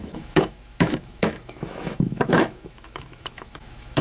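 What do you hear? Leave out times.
Plastic toy animal figures tapped against a tabletop as they are walked along by hand.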